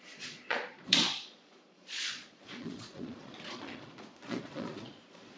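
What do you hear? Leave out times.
Plywood camper-kit parts being handled: wood knocking, scraping and sliding against wood.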